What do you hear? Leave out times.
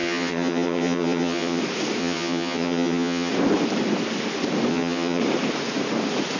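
Storm wind gusting hard against the microphone, with heavy rain falling: a loud, unbroken rush that surges and eases in gusts.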